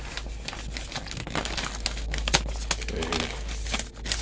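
Wendy's brown paper takeout bag crinkling and crackling as hands unroll its folded top to open it, in quick irregular rustles.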